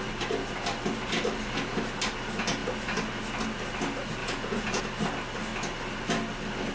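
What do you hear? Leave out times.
Hand screwdriver turning sheet-metal screws into the aluminium flange of a fuel tank: irregular small metallic clicks and scrapes.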